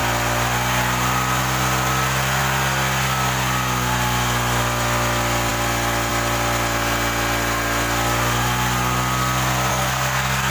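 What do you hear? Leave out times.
Suzuki Shogun 125's single-cylinder four-stroke engine idling steadily, its speed drifting gently up and down a few times. It is running normally while it warms up.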